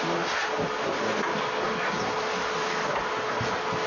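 Room tone: a faint, steady hum with low, indistinct murmuring and a few soft clicks.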